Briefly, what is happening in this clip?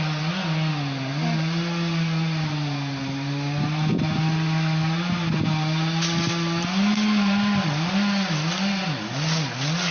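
Chainsaw running at high speed with a steady pitch that dips and recovers several times.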